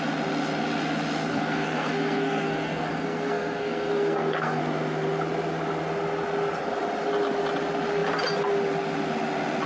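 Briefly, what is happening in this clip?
Komatsu mini excavator's diesel engine running steadily as it digs. It is louder.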